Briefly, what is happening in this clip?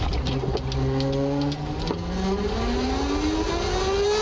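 Electric motor and differential of a 1969 MGB roadster whining while driving, picked up loudly by a microphone beside the diff and motor.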